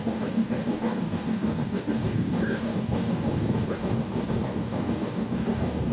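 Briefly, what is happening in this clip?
Passenger railroad coach rolling along the track: a steady rumble and rattle from the car, with a few sharp clicks from the wheels and couplings.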